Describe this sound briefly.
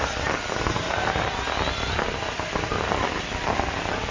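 Fireworks crackling densely and continuously, a rain-like hiss of many tiny pops from crackling-star shells and fountains.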